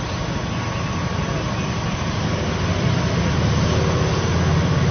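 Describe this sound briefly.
A steady engine drone, low-pitched.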